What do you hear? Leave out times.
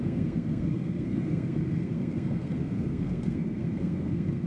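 Steady low cabin roar inside a Boeing 737-800 in flight: its CFM56-7B turbofan engines and the airflow over the fuselage, heard from a window seat beside the wing.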